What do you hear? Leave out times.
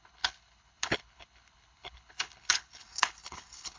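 Sheets of paper label stickers handled close up: rustling and crackling as the sheets are bent and flexed.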